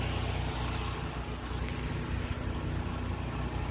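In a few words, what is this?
engine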